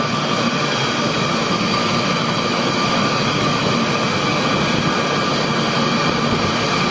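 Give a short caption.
High-shear batch mixer (emulsifier) running continuously, a steady motor-and-rotor whine with several steady high tones over a even rushing noise, not changing as the batch churns.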